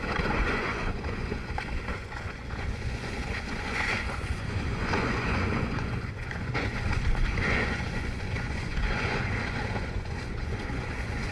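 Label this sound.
skiing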